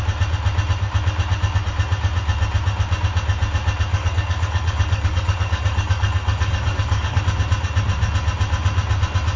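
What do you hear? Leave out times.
Honda CGL 125's single-cylinder four-stroke engine running steadily at idle, with an even, rapid exhaust beat.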